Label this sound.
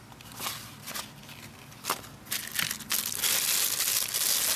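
plastic packaging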